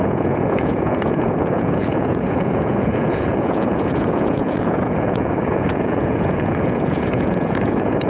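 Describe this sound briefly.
Steady rush of wind on the microphone of a dogsled moving at about 33 km/h, mixed with the hiss of the sled runners sliding over packed snow, and a few faint clicks.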